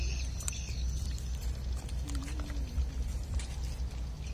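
Steady low wind rumble on the microphone, with a few faint scattered clicks and footsteps on the dirt bank near the end.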